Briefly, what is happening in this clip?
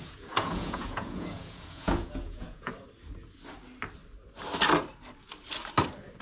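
Small household objects being handled and set down: rustling with several sharp knocks and clunks spread through.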